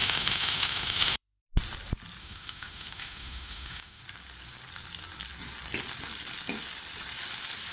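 Sliced onions sizzling loudly in hot oil in a nonstick kadai just after going in; the sound cuts off abruptly about a second in. After a short gap a softer, steady sizzle goes on, with a steel ladle stirring and scraping the onions in the pan.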